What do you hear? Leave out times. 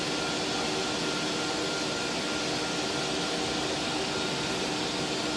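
Steady mechanical drone of distillery machinery in a still house: an even rushing noise with a few constant hum tones running through it, unchanging throughout.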